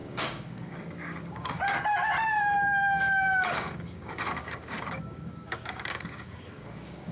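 A rooster crows once, about one and a half seconds in. The call starts with a stutter, then holds and falls slightly in pitch. Around it are a few light clicks and taps as the coiled steel mainspring is handled.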